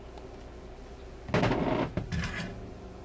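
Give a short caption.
Metal tools and parts being handled on a workbench.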